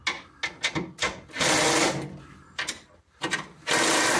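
Cordless power driver run in two short bursts, about one and a half seconds in and near the end, driving bolts up into a car's rear subframe brace, with light clicks and knocks of metal and tool between.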